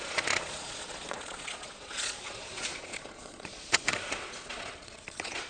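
Bristlebot, a toothbrush head shaken by a small vibration motor, skittering over a wooden table with a crackly rattle of bristles. Two sharp clicks come about four seconds in.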